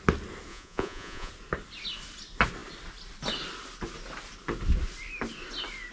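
Footsteps at an even walking pace, about one step every three-quarters of a second, with a bird chirping in short curving calls several times.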